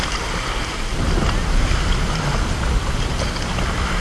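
Wind buffeting the microphone in a low, steady rumble over the running of jet ski engines and the splash of water around the hulls.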